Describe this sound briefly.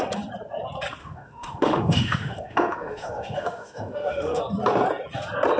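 A pelota ball being played in a frontón rally: irregular sharp smacks as the ball is struck by hand and hits the wall and the floor, with players' voices underneath.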